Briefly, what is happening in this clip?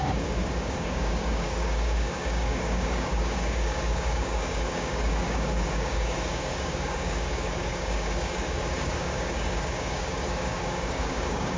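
Heavy machinery of a drain-jetting and inspection truck running steadily, with a constant whine over a low hum.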